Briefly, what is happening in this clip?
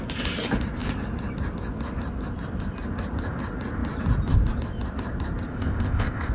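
Graphite pencil scratching faintly on drawing paper in many short, quick strokes, the flicking strokes of shading fur.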